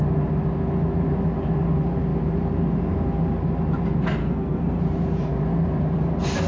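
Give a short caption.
Shin-Keisei 8800 series electric train heard from the cab, running with a steady hum from its equipment and wheel noise on the rails as it slows along a station platform.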